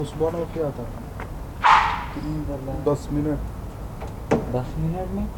Berlin: Vermessungspunkt Friedelstraße / Maybachufer - Klangvermessung Kreuzkölln ::: 03.06.2011 ::: 01:51